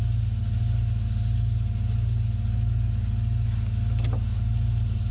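An engine running steadily: a low, even drone with a faint steady whine above it. A brief click comes about four seconds in.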